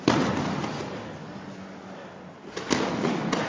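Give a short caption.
Boxing gloves smacking as punches land in sparring.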